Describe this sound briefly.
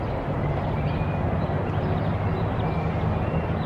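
Outdoor city ambience.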